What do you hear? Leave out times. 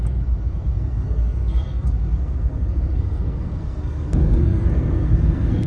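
Steady low road and engine rumble of a car driving in city traffic, heard from inside the cabin.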